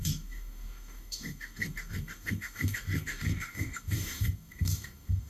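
Large tailor's shears cutting trouser cloth laid on a table: a steady rhythmic run of snips, about three a second.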